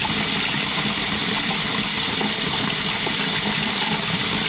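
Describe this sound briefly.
Kitchen faucet running, its stream splashing onto and into a mug held in a sink dish rack.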